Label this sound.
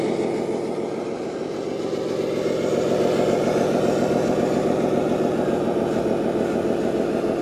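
RC truck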